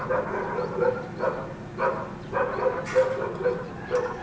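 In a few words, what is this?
dog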